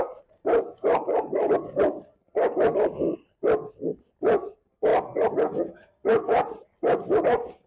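Large mastiff-type dogs barking repeatedly at close range: loud, deep barks in quick clusters of two or three, about one cluster a second.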